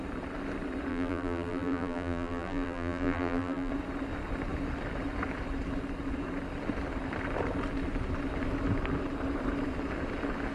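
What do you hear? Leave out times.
Mountain bike rolling fast down a packed dirt fire road: a steady hum from the spinning wheels over a rush of wind on the microphone, with a few sharp clicks and rattles from the bike.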